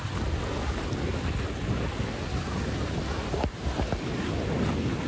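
Waves breaking and washing through the shallows of a rough sea, with wind buffeting the microphone in a steady low rumble.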